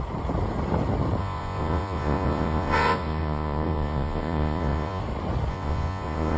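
Steady low rumble of wind and road noise on the microphone while moving. About three seconds in, a vehicle horn gives one short toot.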